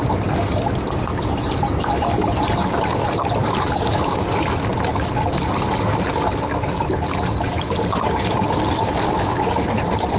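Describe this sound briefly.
Water trickling and sloshing as a powder is mixed into it, with a few soft knocks.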